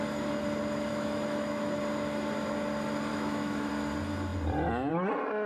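Steady machine hum of a dairy milking parlour, with a cow mooing about four and a half seconds in.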